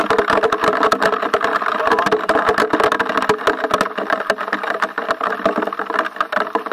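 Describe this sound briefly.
Dirt bike engine running as the bike is ridden over rough trail, heard through an onboard microphone, with constant rattling and knocking from the bike over the bumps.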